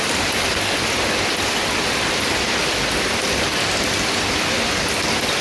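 Steady, even rushing hiss of the tunnel ambience on an underground railway platform. It cuts in abruptly after a split second of dead silence.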